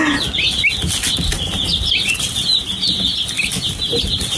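A brooder full of day-old Black Australorp chicks and broad-breasted turkey poults peeping: many short, high cheeps overlapping without pause.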